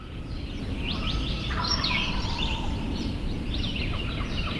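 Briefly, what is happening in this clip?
Wild turkey calling.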